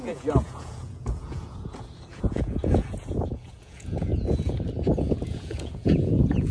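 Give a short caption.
Wind on the microphone and water sloshing around a boat.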